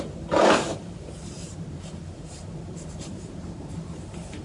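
Paddle hairbrush swept through a curly wig: two quick brushing strokes in the first second, then only faint rustling.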